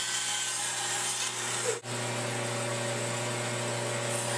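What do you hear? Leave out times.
Band saw running with a steady motor hum, its blade cutting through small wood pieces pushed on a crosscut sled. The rasping cut swells and eases in repeated passes.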